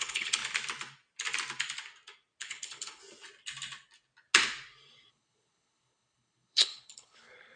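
Typing on a computer keyboard in four quick runs of keystrokes, then a single harder keystroke about four and a half seconds in and one sharp click a couple of seconds later.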